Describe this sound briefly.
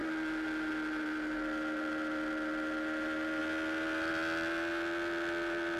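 Honda CBR600RR inline-four engine running hard, heard close up from behind the fairing.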